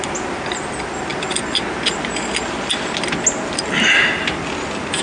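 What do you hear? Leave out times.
Light clicks and clinks of knapped stone pieces knocking together in the hands as a freshly struck flake and the biface it came off are handled and fitted back together.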